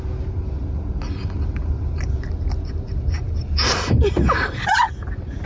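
Steady low rumble of a moving car's cabin, with faint clicks and a few short wordless vocal sounds about three and a half and five and a half seconds in.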